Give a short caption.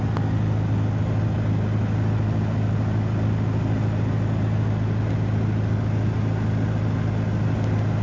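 A small propeller airplane's piston engine and propeller droning steadily at cruise, heard from inside the cabin.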